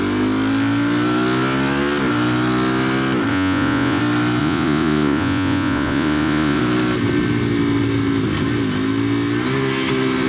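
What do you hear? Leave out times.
KTM Duke 390's single-cylinder engine through a de-catted (NOCAT) exhaust, revving hard under acceleration. Its pitch climbs and drops sharply several times as the bike is ridden through bends and along a straight.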